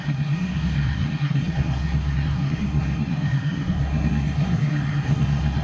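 Diesel locomotive engine running as a train approaches slowly from a distance: a steady low rumble.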